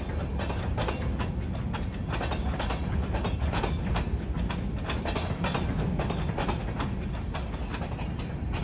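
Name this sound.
freight train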